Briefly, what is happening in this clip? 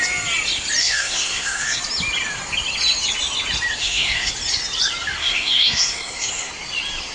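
A chorus of many wild forest birds singing and calling at once: dense, overlapping chirps, trills and whistles.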